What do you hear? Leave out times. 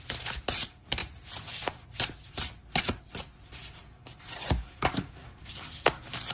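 A tarot deck being shuffled by hand, a quick, irregular run of card flicks and taps, with cards dealt down onto a wooden table.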